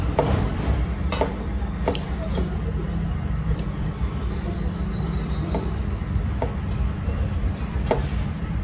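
Hand-eating sounds at a table: scattered light clicks and taps of hands working rice and curry on steel plates, over a low steady hum. About three and a half seconds in, a small bird gives a quick run of about eight high chirps.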